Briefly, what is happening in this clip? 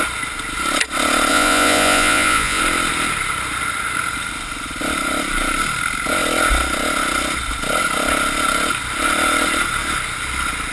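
Dirt bike engine running under throttle, rising and falling in loudness as the bike is ridden along a rough trail.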